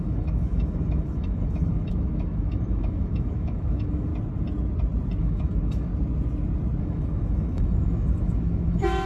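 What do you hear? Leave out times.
Steady low drone of a truck's engine and tyres heard from inside the cab at highway speed.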